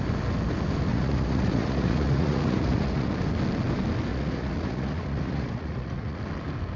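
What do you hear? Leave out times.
Motorcycle engine running, with heavy wind noise on the microphone.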